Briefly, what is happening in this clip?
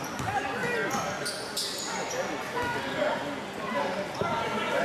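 Basketball game sounds in a gym: a ball bouncing on the hardwood floor as players dribble, with spectators talking.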